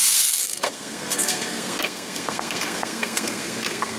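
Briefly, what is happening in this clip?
A power tool spinning an 8 mm socket on a wobble extension, backing out the upper intake manifold bolts.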